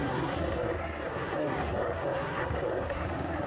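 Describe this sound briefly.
Motorcycle engine running at low speed over a rough track, its revs rising and falling repeatedly as the throttle is opened and closed.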